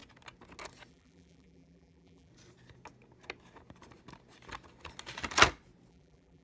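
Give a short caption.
Handling noises from a small plastic lamp ball being picked up and turned over in the hands.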